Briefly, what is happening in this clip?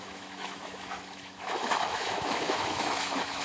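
Dogs swimming and wading in a shallow pond.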